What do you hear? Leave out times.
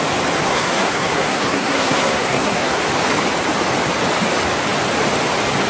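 Nantahala River flowing.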